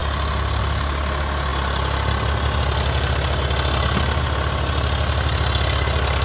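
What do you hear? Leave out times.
Diesel tractor engine running at a steady low speed, a constant low drone with no change in pitch.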